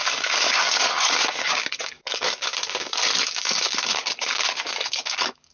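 Sealed foil blind-box bag crinkling loudly and being torn open, in two long stretches of rustling, followed by a few light clicks near the end.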